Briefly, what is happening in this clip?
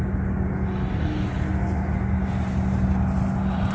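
A steady low mechanical hum holding one pitch, over faint outdoor background noise.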